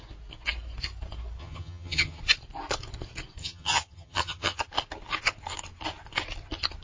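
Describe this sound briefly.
Close-miked eating: steady chewing and crunching with many small wet mouth clicks, and fingers scraping food off a plate.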